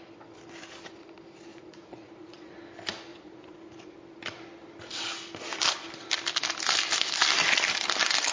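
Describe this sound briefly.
Trading card packs and cards being handled.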